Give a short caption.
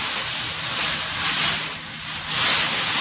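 Thin plastic shopping bag rustling and crinkling as it is handled.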